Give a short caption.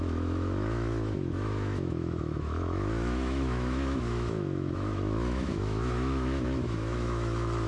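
Honda ATV engine running under way, its pitch rising and falling again and again as the throttle is opened and closed.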